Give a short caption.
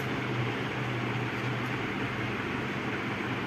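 Steady background drone with a low hum, broken by a few sharp clicks and taps of metal monitor brackets and tools being handled.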